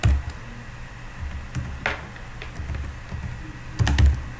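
Computer keyboard keys struck: a single keystroke about a quarter second in, another about two seconds in, and a quick cluster of strokes near the end, over a low steady hum.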